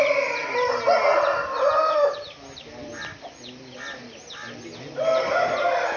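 Gamecock crowing twice: a long crow of about three seconds, then a shorter second crow near the end.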